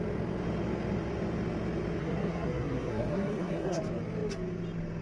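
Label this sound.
backhoe loader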